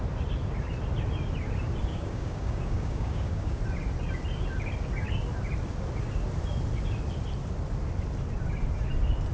Changhua County, Taiwan - At the beach
The sound of the wind, Cold weather, Birds sound, Windy, Zoom H6